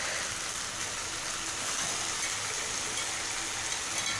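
Spice paste and shredded boiled banana flower sizzling steadily in oil in a wok, with a few faint clicks near the end.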